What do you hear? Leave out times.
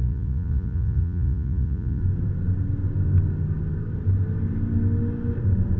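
Car engine and road rumble heard from inside the cabin while driving, a steady low drone with the engine note rising several times as it accelerates.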